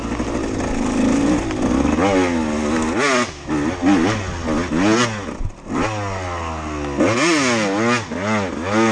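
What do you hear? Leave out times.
KTM 200 XC-W two-stroke dirt bike engine revving up and down over and over as the throttle is worked.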